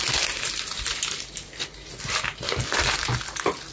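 Green slime with embedded beads being squeezed, folded and stretched by hand, giving quiet, irregular crackling and popping clicks.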